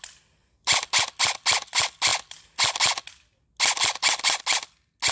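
Battery-powered Noveske Space Invader airsoft rifle firing on semi-automatic: quick single shots about four a second, in runs of four to eight with short pauses between runs.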